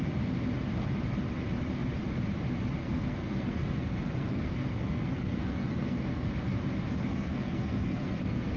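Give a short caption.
Steady in-flight cabin noise of a Boeing 787-8 airliner on approach: engine and airflow rumble, heaviest in the low end, with a faint high steady tone above it.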